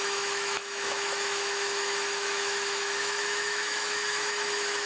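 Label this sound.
shop vacuum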